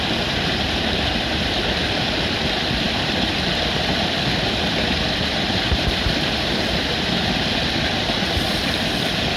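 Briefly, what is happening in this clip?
Small garden waterfall splashing steadily over rocks into a shallow pool.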